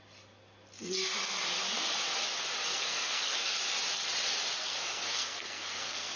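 Cold milk poured into a hot pan of ghee-roasted coconut powder, sizzling in a loud, steady hiss that starts suddenly about half a second in.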